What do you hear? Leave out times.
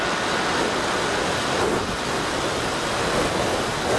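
Airflow rushing over the onboard camera's microphone of a Bixler 3 RC glider in flight.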